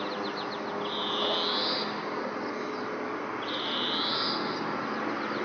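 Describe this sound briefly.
European greenfinch singing.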